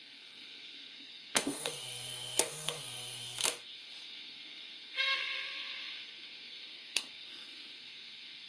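Fleischmann N-scale model railway turntable's drive motor running for about two seconds as the bridge turns, a low hum with sharp clicks as it starts and stops. About five seconds in there is a short fading hiss of steam from the locomotive, then a single click near the end.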